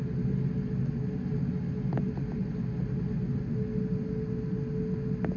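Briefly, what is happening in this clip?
Cabin noise of a Qantas Airbus A380 taxiing, its Rolls-Royce Trent 900 engines at low thrust: a steady, loud low rumble of engines and rolling airframe.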